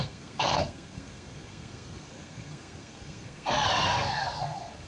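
A cordless drill-driver turning a thread tap into metal makes one short run about two-thirds of the way in, its motor whine falling in pitch as it slows. A breath is heard near the start.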